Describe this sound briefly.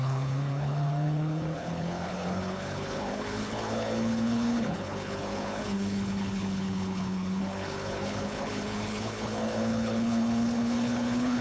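Race car engine heard from inside the cockpit, revving up hard through the gears.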